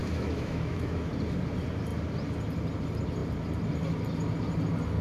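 Car-wash pressure washer running with a steady low hum, its water jet hissing as it sprays the engine bay.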